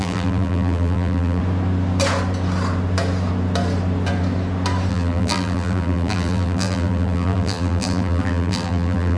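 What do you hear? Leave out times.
Steel ladle knocking and scraping against a steel kadai and small steel bowls as food is stirred and scooped out, in irregular clinks and scrapes over a steady low hum.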